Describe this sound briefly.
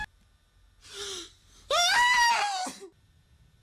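A man's sharp gasping breath.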